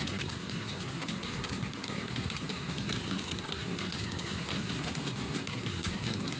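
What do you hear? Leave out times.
Model freight train rolling along the track, its wagon wheels clicking over rail joints and points above a steady running rumble.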